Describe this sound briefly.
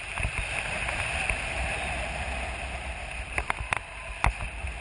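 Wind rushing over a helmet camera's microphone during a parachute descent under canopy: a steady, surging rush with frequent crackles and pops.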